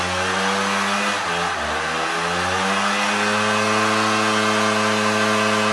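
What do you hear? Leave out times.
Suzuki LT80 quad's 80 cc two-stroke single-cylinder engine running.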